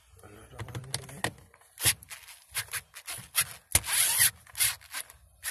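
Plastic dashboard trim around the radio head unit being handled and worked loose by hand: scattered clicks and rubbing, with a short scraping rustle about three and a half seconds in.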